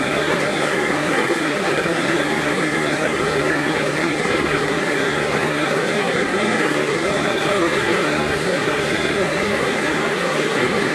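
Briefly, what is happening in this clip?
Light aircraft's engine and propeller droning steadily at cruise, heard from inside the cabin.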